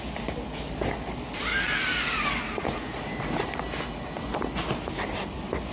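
Small electric motors of a toy robot car whirring in a short burst from about one and a half to three seconds in, the pitch rising and then falling as they speed up and slow down. Scattered sharp clicks and taps stand out over a low steady rumble.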